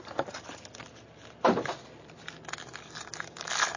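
Foil trading-card pack wrapper crinkling and tearing as it is peeled open, with small handling clicks. One louder knock comes about one and a half seconds in.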